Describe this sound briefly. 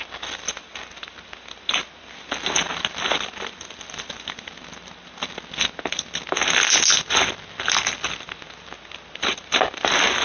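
Hands squeezing, stretching and pressing beaded slime: irregular squishing noises in short bursts, a few louder than the rest.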